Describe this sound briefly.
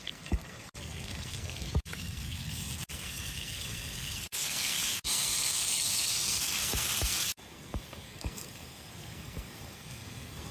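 Fish pieces sizzling in hot oil in a frying pan over a wood fire, with scattered sharp pops.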